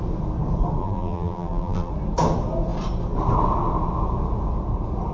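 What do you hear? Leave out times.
A racquetball rally: the ball is struck by racquets and smacks off the court walls and floor, giving about ten sharp, irregularly spaced hits over a steady background hum.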